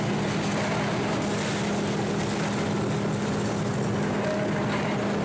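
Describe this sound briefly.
Volvo EC290C excavator's diesel engine running hard with a steady drone while it pulls down masonry, with repeated swells of crashing and clattering rubble and brickwork.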